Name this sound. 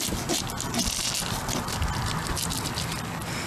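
fish scaling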